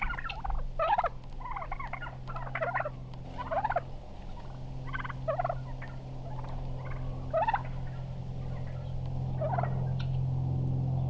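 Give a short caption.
Rio Grande wild turkey toms gobbling over and over.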